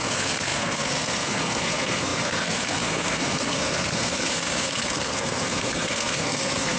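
Soaked rice pouring from a plastic basin into a large pot of boiling biryani stock: a continuous hissing, splashing pour over a steady noisy background.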